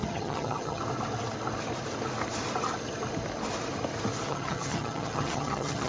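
Hand mixing cornmeal and flour dumpling dough in a plastic bowl: many light taps and clicks of hand and dough against the bowl, over a steady low hum and hiss.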